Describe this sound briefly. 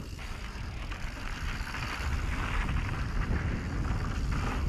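Canyon Strive mountain bike being ridden fast downhill: steady wind buffeting on the microphone with tyre noise, broken by frequent knocks and rattles from bumps and landings.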